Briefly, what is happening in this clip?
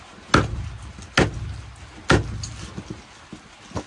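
A heavy curved knife chopping chicken meat and bone on a wooden log chopping block.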